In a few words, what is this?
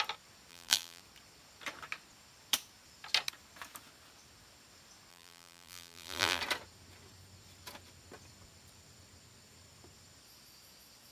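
bamboo sawing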